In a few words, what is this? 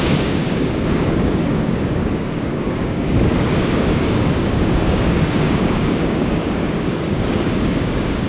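ocean surf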